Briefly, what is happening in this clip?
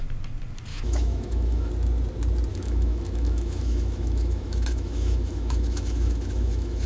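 Small clicks and rustles of hands fitting a plastic snap-on pushrod connector on a foam RC jet's elevator.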